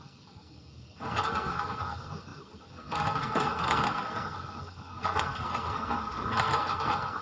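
Common hill myna making hoarse, cough-like sounds: three bursts, each a second or two long, with short pauses between.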